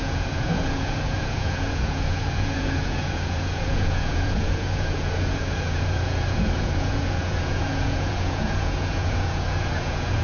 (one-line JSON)
{"title": "Lake View, Sinazongwe, Zambia - sounds in my room after dark...", "date": "2016-08-16 19:17:00", "description": "...closed doors and windows are not something I consider appealing… even though the result may be - not only acoustically, a bit worrying…. first, you'll mainly hear the alarmingly high-pitch sounds of insects... then motor sounds from the rigs on the lake begin mixing in…", "latitude": "-17.26", "longitude": "27.48", "altitude": "498", "timezone": "GMT+1"}